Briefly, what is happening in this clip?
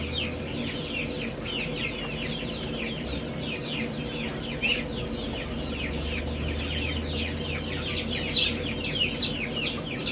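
Dozens of baby poultry chicks peeping without a break inside battery brooder cages: a dense chorus of short, falling, high chirps over a steady low hum.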